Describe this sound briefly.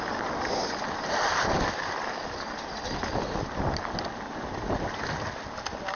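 Mountain bike riding over a leaf-covered dirt trail: a steady rushing noise with scattered rattles and clicks from the bike.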